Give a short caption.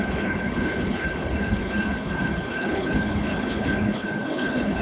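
Empty coal cars of a long freight train rolling past, a steady rumble and clatter of steel wheels on the rails, with a thin, steady high-pitched whine running through it.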